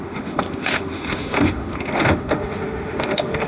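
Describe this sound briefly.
HP OfficeJet all-in-one printer and paper being handled at its tray.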